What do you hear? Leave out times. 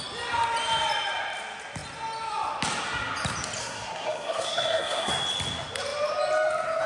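Indoor volleyball play in a large echoing hall: players' voices calling out, the ball being served and struck, and short sneaker squeaks on the hardwood court.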